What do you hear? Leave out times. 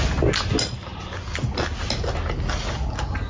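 Close-miked wet chewing and mouth sounds of a person eating curried meat: a run of sticky clicks and smacks that keeps going.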